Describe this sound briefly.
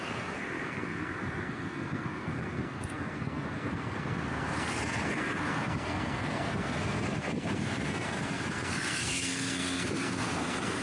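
Road traffic passing on a busy city street, heard from a moving rider, with wind noise on the microphone.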